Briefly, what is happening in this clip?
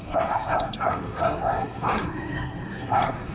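Short animal yelps in clusters of a few at a time, with several sharp clicks and knocks between them.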